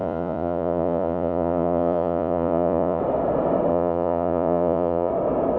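E3-series Toreiyu Tsubasa train running away through deep snow: a steady, fairly loud running noise without any distinct tone.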